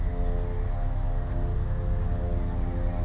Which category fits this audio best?
Soundscapes > Nature